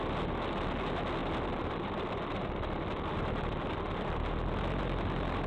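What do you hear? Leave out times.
RC Super Sportster model airplane's motor running loud and close to the onboard camera while the plane rolls along a rough runway.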